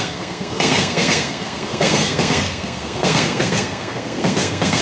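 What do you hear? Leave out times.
Long container freight train passing at speed, its wheels clacking over the rail joints in a steady rhythm.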